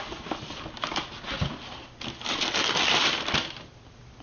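Cardboard shoebox being handled and opened, with a few light knocks and paper crinkling and rustling inside it, loudest a little past the middle and stopping shortly before the end.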